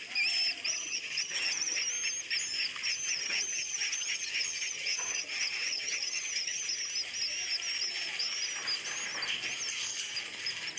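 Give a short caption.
Recorded swiftlet roosting calls: a dense, continuous twittering of high wavy chirps over a rapid clicking chatter.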